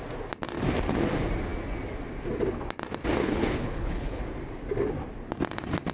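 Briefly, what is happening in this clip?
Aerial fireworks bursting one after another: a continuous deep booming with clusters of sharp crackling bangs.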